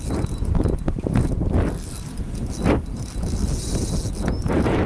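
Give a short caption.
Spinning reel worked while a hooked fish pulls on the bent rod: its mechanism clicks and whirs over a steady low rumble of wind on the microphone.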